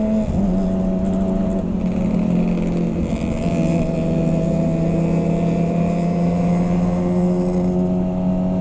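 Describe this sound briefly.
Sport motorcycle with an aftermarket racing exhaust, heard from on board while riding, with wind rush throughout.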